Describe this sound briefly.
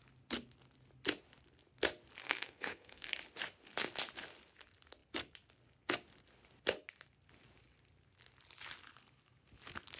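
Hands squeezing, kneading and pulling glossy slime studded with small beads.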